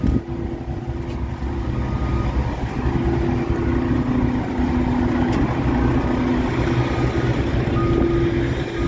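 Heavy diesel trucks idling close by: a steady low rumble with a droning hum.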